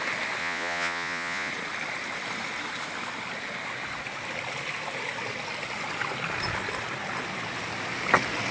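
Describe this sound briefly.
Fresh rainwater runoff rushing and splashing down a rocky hillside channel between boulders, a steady rush of water.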